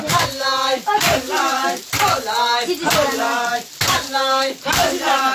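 Wooden sticks beating heaped maize cobs to thresh out the grain: a sharp crack about once a second, seven in all. Between the strikes, men's voices chant in time with the beating.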